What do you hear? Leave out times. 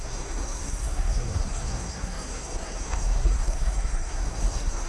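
Steady rain in tropical rainforest at night, with deep distant thunder rumbling in slow swells and a steady high chorus of night insects.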